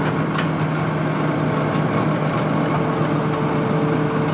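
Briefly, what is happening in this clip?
Kubota SVL75 compact track loader's four-cylinder diesel engine running steadily as the machine drives and turns.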